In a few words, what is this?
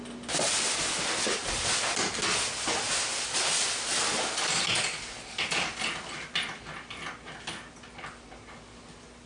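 door hardware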